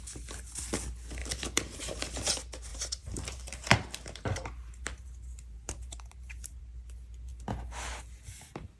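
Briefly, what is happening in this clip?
Close-up crinkling and rustling of paper as a planner sticker is peeled from its sheet and pressed onto a planner page, with soft clicks and taps of handling.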